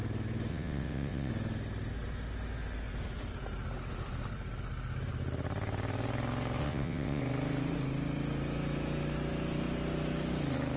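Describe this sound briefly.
Honda Africa Twin's parallel-twin engine pulling the motorcycle along a gravel track.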